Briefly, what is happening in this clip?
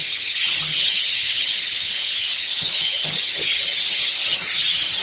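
A steady high-pitched hiss, with faint scattered ticks and clicks underneath.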